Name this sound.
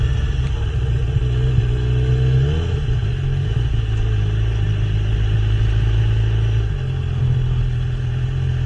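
motorcycle engine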